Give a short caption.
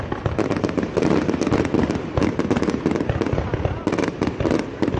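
Fireworks going off in a fast, continuous run of crackling and popping, with no pauses.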